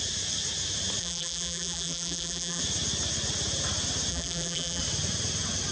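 Steady, high-pitched chorus of insects chirring with a fine pulsing texture, unbroken throughout.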